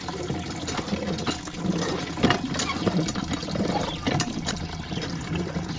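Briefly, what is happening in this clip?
Water pouring from a thin plastic tube and splashing into a small toy tank car and a shallow pool, with many light clicks and ticks.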